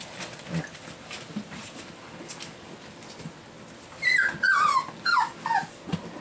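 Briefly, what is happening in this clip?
Labrador Retriever puppies whining.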